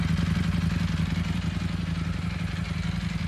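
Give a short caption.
2018 Ducati Panigale V4's V4 engine idling through its stock exhaust.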